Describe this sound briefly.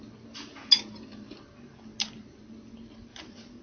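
Metal spoon clinking against ceramic plates and bowls.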